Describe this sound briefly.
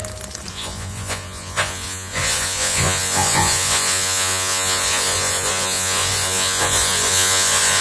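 Garlic and ginger frying gently in oil in a wok with a few clicks.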